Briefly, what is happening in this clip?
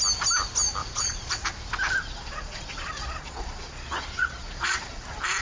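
Ducks kept as live hunting decoys quacking loudly and repeatedly, in runs of short calls.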